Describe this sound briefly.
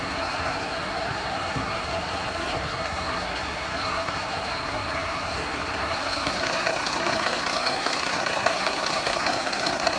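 Fire truck engines idling steadily. Late on the low rumble drops away and a higher hum comes up.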